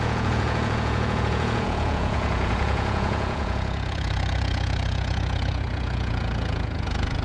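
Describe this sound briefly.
Massey Ferguson 135 tractor engine running steadily under load while ploughing.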